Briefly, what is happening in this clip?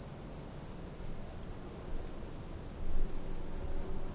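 Crickets chirping faintly at night.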